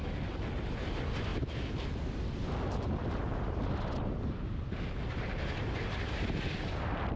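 Heavy wind buffeting on the microphone of a camera moving fast downhill, with the steady hiss of edges sliding over packed snow.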